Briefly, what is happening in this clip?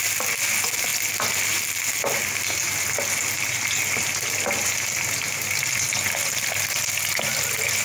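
Sliced onions sizzling steadily in hot oil in a frying pan, with frequent short scrapes and taps of a spatula stirring them; the onions are being fried to light brown.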